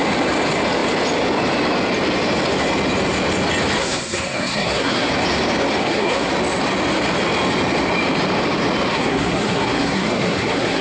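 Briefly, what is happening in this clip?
Loaded freight cars of a Union Pacific manifest train rolling past close by: steady rumble and clatter of steel wheels over the rail, with a faint high wheel squeal.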